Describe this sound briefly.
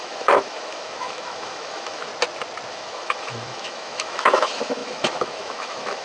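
Sharp clicks and light taps of hand work on a plastic lamp head, with small tools and parts handled.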